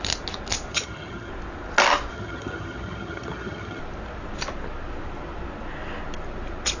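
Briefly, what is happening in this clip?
King crab leg shells being cracked and snapped open, a series of sharp cracks in irregular clusters.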